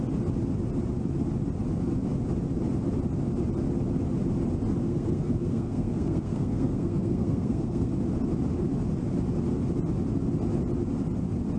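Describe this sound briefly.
Rushing river water at Brooks Falls: a steady, deep wash of flowing water that never lets up.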